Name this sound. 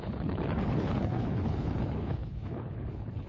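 wind noise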